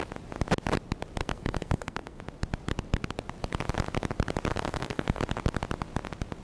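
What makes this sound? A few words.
radio static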